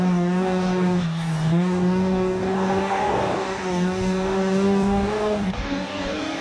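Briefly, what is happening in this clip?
Classic rally cars on a hillclimb, engines revving hard. The engine pitch climbs and drops again and again through gear changes and corners, with tyres squealing in the bends.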